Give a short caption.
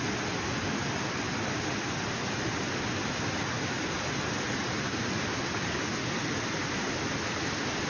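Hill river in flood after heavy rain, rushing over a rocky drop and through boulders: a steady, loud, unbroken rush of water.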